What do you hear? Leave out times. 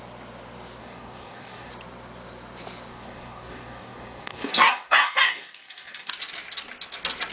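A dog barking in bouts at a teasing squirrel.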